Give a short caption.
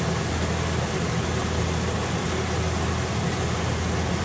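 Rice harvester's engine running continuously.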